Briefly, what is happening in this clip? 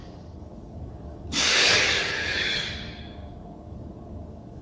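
A man breathing hard while flexing through bodybuilding poses.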